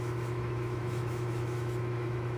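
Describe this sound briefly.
Mechanical power hammer running.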